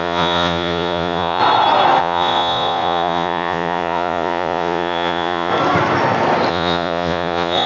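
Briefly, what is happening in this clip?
Din of a busy volleyball tournament hall: many players' and spectators' voices, with volleyballs being hit and bouncing on several courts, echoing in a large hall.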